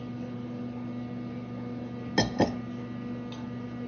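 Tableware clinking twice in quick succession about two and a half seconds in, each clink ringing briefly, over a steady low electrical hum.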